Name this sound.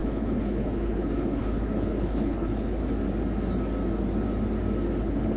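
hum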